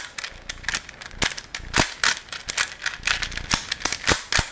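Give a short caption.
4x4 Rubik's cube being turned fast with finger tricks through the edge-flip parity algorithm: a quick, irregular run of sharp plastic clicks and clacks as the layers snap round, with a few short pauses between move groups.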